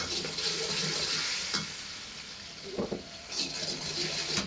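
Cornstarch-thickened stir-fry sauce with garlic and ginger bubbling and sizzling in a wok over low heat, cooking until it turns transparent. A metal wok spatula stirs and scrapes against the wok a few times.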